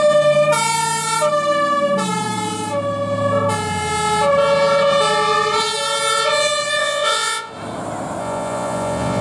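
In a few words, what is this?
siren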